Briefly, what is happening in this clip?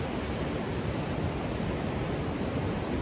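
Ocean surf breaking some way off: a steady wash of noise with no single wave standing out.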